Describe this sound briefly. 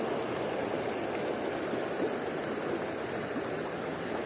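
Shallow rocky river running over cobbles: a steady rush of flowing water.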